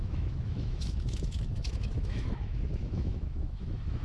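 Wind buffeting the microphone with a steady low rumble. A short run of sharp clicks and rattles comes about a second in and lasts a little over a second.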